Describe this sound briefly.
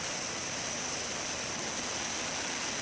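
Steady cabin noise inside a C-17 Globemaster III in flight: its four turbofan engines and the rush of air past the open paratroop door blend into one even, unbroken noise.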